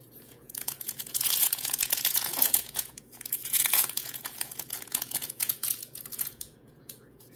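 Foil wrapper of a Topps 2024 Series 2 baseball card pack crinkling and tearing as it is ripped open by hand. The crackling starts about a second in and dies away near the end.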